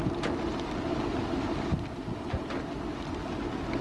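Strong wind buffeting a camcorder's built-in microphone: a steady, uneven low rumble with scattered crackles and a sharper knock about half a second in.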